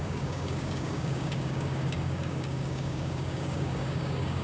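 Steady cabin noise of a car driving on a highway: a continuous low drone of engine and tyre noise, with a few faint ticks.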